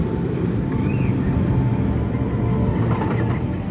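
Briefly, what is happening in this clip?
Vekoma suspended looping coaster (SLC) train running along its steel track overhead.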